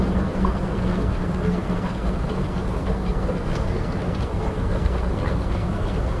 Ein Tag an meinem Fenster - 2020-03-24